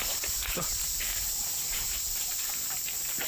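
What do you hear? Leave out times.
Footsteps crunching and rustling on dry leaf litter, a few sharp twig-like clicks among them, over a steady high-pitched buzz of forest insects.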